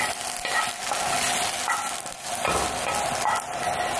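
A spatula scraping the last of the stir-fried kelp and daylily out of a hot non-stick frying pan: a series of scrapes and knocks against the pan, each followed by a brief ring, over a faint sizzle of hot oil.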